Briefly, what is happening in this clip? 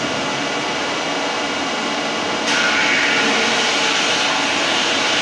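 Makino EU64 wire EDM machine running with a steady mechanical noise.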